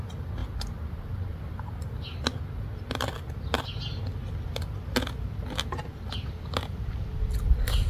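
A person chewing a mouthful of green papaya salad close to the microphone, with irregular crisp crunches over a steady low rumble.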